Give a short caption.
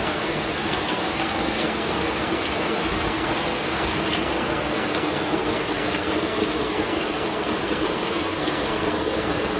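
Heavy rain falling steadily as an even hiss.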